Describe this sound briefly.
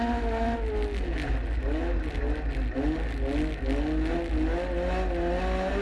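Honda Civic EG hatchback dirt race car's engine heard from inside the cabin.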